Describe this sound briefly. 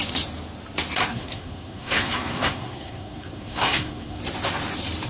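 Scattered small clicks and taps of metal tweezers and a precision screwdriver on the screws and metal shield plate of a Huawei P20 lite smartphone's mainboard, as the screws are undone and picked out.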